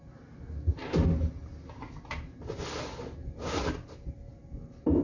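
Kitchenware being handled and set down on a wooden cabinet shelf: a few scattered knocks and clinks of glass items and short scrapes of things slid along the shelf, with one sharp knock, the loudest, near the end.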